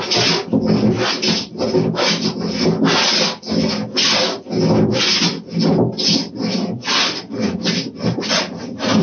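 Wooden jointer plane shaving a wooden workbench top in quick, repeated strokes, about two or three a second, each a rasping scrape of the iron cutting. The strokes are working down a belly in the top to flatten it.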